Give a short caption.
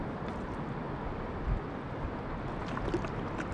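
Steady rush of a river's current flowing over stones.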